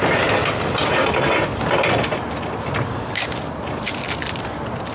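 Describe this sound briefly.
Street cleaner's wheeled cart rattling and clattering as it is pushed along, with scattered sharp clicks and knocks over a steady low rumble.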